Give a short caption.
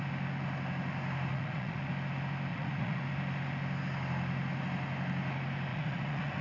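Backhoe loader's engine running at a steady, unchanging speed.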